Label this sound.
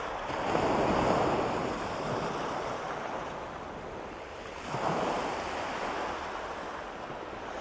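sea waves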